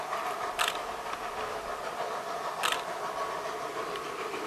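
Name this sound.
steam train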